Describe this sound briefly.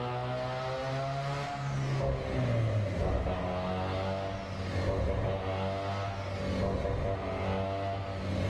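Mazda RX-7 FD drift car's engine revving on a chassis dyno during tuning.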